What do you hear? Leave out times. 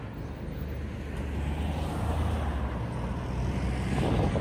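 A motor vehicle's engine running as it passes close by, a steady low hum under a swelling road noise.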